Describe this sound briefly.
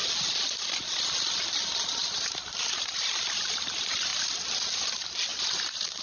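Leafy branches and twigs rustling and snapping as dense brush is hacked and pushed aside with a machete, in many short irregular cracks over a steady high rustle.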